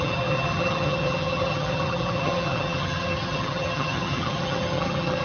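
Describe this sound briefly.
Car wash machinery running: a steady mechanical noise with a low rumble and two constant whining tones.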